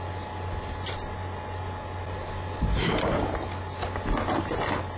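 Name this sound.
body movement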